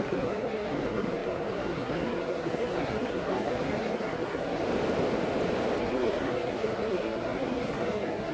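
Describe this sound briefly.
RC flying wing's motor and propeller whining steadily under loud wind rush over the onboard camera's microphone, the pitch shifting slightly with throttle now and then.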